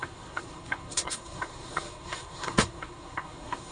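Turn-signal flasher ticking steadily about three times a second inside a semi-truck cab, over the low hum of the truck's engine at a crawl. There are a couple of short clicks a little after a second and one sharper, louder click near three seconds.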